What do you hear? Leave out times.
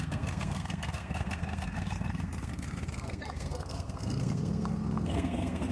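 Drag race car's engine running loudly with rapid, rough firing pulses.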